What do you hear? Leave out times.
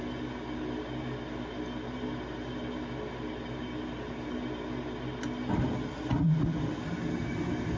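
Gas furnace lighting off: the draft inducer hums steadily while the hot surface igniter heats.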